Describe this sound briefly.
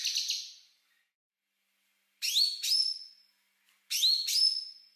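Female blue-masked leafbird (cucak kinoi) calling fast and densely. Three buzzing trills.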